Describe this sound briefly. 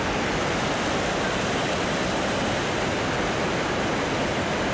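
Steady rush of the fast, shallow, rocky upper Elbe (Labe) river flowing over stones.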